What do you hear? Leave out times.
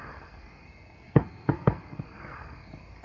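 Aerial fireworks shells bursting.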